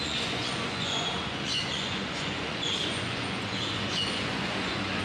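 Steady outdoor background rumble with short, high chirps at irregular intervals, about one a second.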